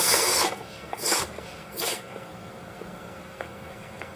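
A person slurping chilled hiyashi chuka noodles: a long loud slurp, then two shorter slurps about a second apart.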